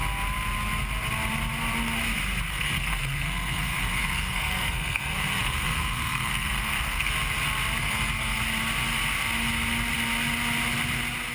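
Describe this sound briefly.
Rally car engine running hard on a gravel stage, its note repeatedly rising and falling back as the driver shifts up through the gears, over a steady hiss of tyres on gravel and wind.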